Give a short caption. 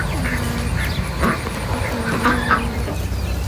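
Hens clucking quietly on and off, over a low steady hum.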